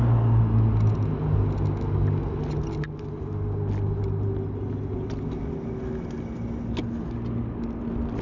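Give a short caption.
Gyroor Urban Max C1 electric scooter under way.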